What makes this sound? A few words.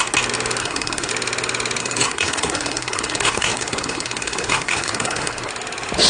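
hum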